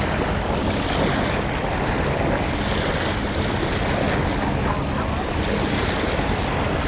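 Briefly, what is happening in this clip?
Steady wind buffeting the microphone over small waves lapping at the shoreline, with a faint steady low hum underneath.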